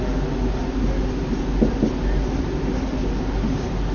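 Dry-erase marker writing on a whiteboard: faint, short scratchy strokes, with a small tick about two seconds in, over a steady low hum.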